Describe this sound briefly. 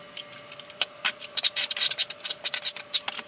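Irregular clicks, taps and scrapes of hard tile being handled and set by hand: marble wall tiles knocking and sliding against each other and the wall.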